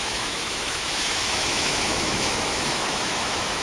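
Small waves breaking and washing up a sandy beach on a calm sea: a steady surf hiss that swells a little about a second in.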